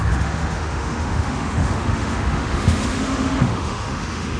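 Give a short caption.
Road traffic noise from passing cars.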